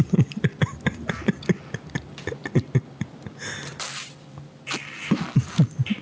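Beatboxing into a close microphone: quick mouth pops and clicks in two runs, with a short hiss about three and a half seconds in.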